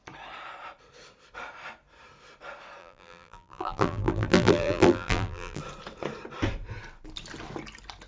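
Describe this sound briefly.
A man groaning and breathing hard from the burn of an extremely hot chip.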